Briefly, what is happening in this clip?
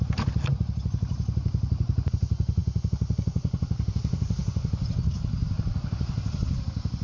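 Off-road motorcycle engine running.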